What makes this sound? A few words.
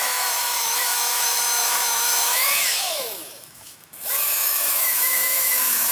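chainsaw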